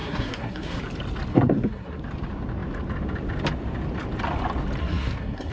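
Steady wind and sea noise aboard a small open fishing boat, with a few brief splashes and knocks as live bait fish are scooped by hand out of a tub of seawater.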